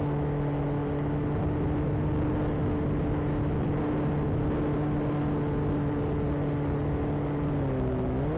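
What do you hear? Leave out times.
Bixler 3 RC plane's electric motor and pusher propeller whining at steady throttle, heard close up from the airframe over a heavy rush of wind.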